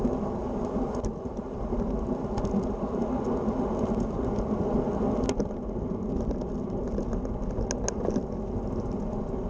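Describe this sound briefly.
Steady wind rumble on the microphone mixed with the noise of a Polygon Stratos S7 road bike rolling along an asphalt path, with a few light clicks and rattles scattered through it.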